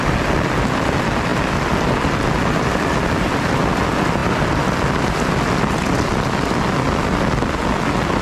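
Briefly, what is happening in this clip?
Heavy rain pouring steadily: an even, dense hiss that does not let up.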